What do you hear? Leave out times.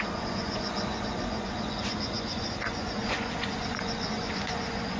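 An insect trilling steadily in a rapid, even pulse, over a steady low hum.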